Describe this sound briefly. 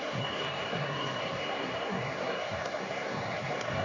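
Forced air from a blower rushing through two pipes into burning charcoal in a steel drum: a steady rushing hiss with a thin, constant high whine, and faint crackling ticks from the charcoal.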